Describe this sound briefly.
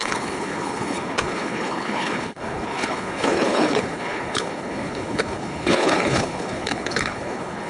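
Skateboard wheels rolling over rough asphalt, with sharp cracks from the board popping and landing about a dozen times. The sound breaks off and changes abruptly several times where separate takes are cut together.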